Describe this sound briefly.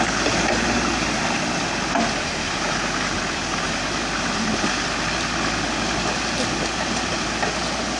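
Land Rover Defender Td5's five-cylinder turbodiesel running as the truck wades slowly through a shallow river, with water churning and splashing around its wheels. A few sharp knocks stand out.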